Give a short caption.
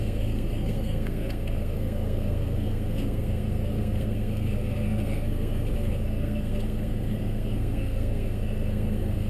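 Steady low engine idle heard from inside a car's cabin.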